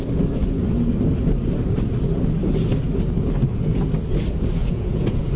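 Steady engine and road rumble of a Mitsubishi Mirage under way, heard from inside the cabin.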